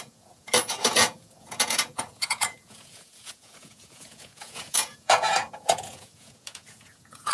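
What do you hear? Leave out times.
Small metal camp gear being set down and shifted on a stainless steel wire grill rack inside a steel lunch box.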